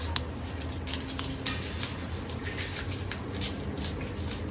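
Paper crackling and rustling in quick, irregular crinkles as a toy poodle noses through crumpled A4 paper scraps, hunting for treats hidden inside. A steady low hum runs underneath.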